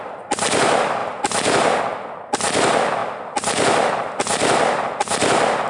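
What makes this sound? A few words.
rifle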